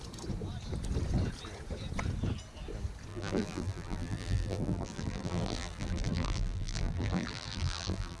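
Wind buffeting the microphone with a heavy, uneven low rumble, over water slapping against a small boat's hull, with a few short knocks.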